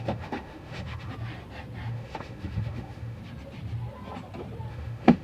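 Foam sponge rubbing protectant over a car dashboard: a faint, uneven scuffing wipe. A single sharp click a little after five seconds in.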